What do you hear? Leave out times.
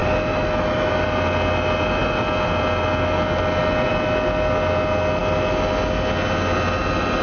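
Helicopter turbine engine and rotor running steadily on the ground, heard from inside the cabin: a low rotor beat under a layered engine whine.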